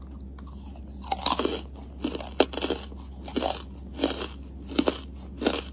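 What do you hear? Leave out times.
Charcoal being chewed.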